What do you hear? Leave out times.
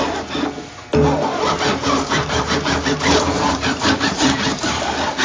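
Hand iron rubbed back and forth along screen mesh on an adhesive-coated aluminium frame rail: a rough, continuous scraping.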